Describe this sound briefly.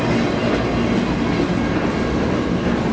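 Freight train cars rolling past at close range: a steady rumble and clatter of steel wheels on the rails.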